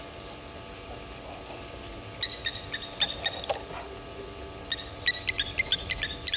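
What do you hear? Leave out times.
Blacksmith lapwings calling.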